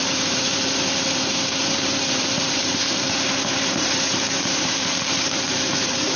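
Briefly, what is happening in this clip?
Uttapam frying in oil in a non-stick pan, a steady sizzle, with a spatula now and then scraping under it. A steady low hum runs underneath.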